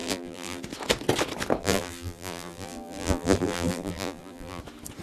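Butter knife scraping and tearing through the taped seam of a large cardboard box, with the cardboard flaps rustling and knocking as they are pulled open.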